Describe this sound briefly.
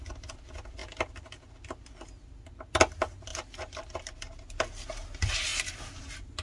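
Small scattered clicks and taps of a precision screwdriver and tiny screws as screws are backed out of a Samsung Galaxy S10+ phone's internal plates. A faint steady hum runs underneath.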